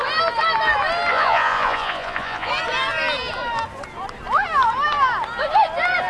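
Several high-pitched voices shouting and calling over one another during lacrosse play, from players and sideline spectators.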